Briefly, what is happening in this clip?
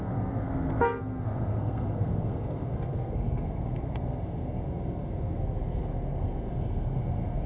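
Steady low engine and road rumble heard from inside a moving bus.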